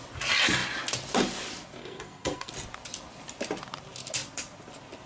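K'nex plastic pieces clicking and rattling as they are handled and snapped together, with a short rustle near the start. The sharpest click comes just over a second in, and a few more follow at irregular intervals.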